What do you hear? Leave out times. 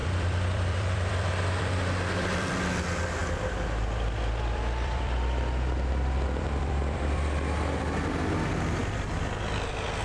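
A line of diesel farm tractors, including a John Deere, a New Holland and a Massey Ferguson, driving past one after another on a tarmac lane. The engine notes shift as each one goes by.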